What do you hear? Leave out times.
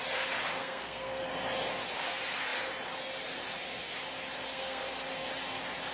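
CNC router cutting wood.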